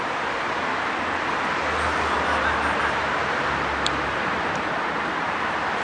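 Steady background hiss and rumble, like distant road traffic, with a deeper rumble through the middle and a single sharp click about four seconds in.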